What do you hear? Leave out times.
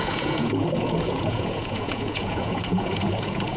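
Scuba diver breathing through a regulator underwater.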